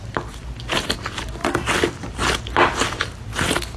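Sticky slime being squeezed and pulled in the hands around a foam squishy toy, giving irregular short sticky pops and crackles, the loudest a sharp snap about two-thirds of the way through.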